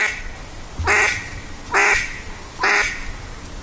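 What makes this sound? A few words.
duck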